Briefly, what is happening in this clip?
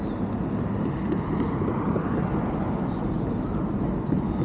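Steady low road and wind noise from a car driving along a street.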